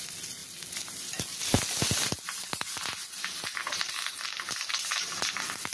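Spices, dried red chillies and curry leaves sizzling in hot ghee in a small pan for a tadka, stirred so that the spoon clicks and knocks against the pan. The clicks are thickest and the sizzle loudest about one and a half seconds in.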